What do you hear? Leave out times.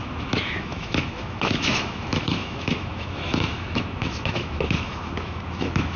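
Basketballs bouncing on a gym floor in a binaural recording.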